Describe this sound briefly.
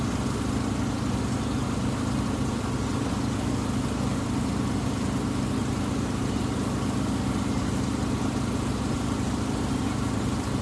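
Engine of the wooden water bus Tuula II running steadily: an even, unchanging low drone with a steady hum.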